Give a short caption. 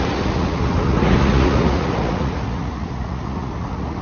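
Ocean surf: a continuous wash of water with waves breaking in swells that rise and fade several times.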